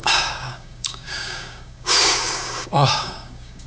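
A man's dramatic, theatrical sigh: a long breathy exhale about two seconds in, followed by a short spoken "oh".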